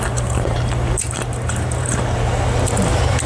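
Close-up chewing of crisp, unripe green mango, with several sharp crunches spread through.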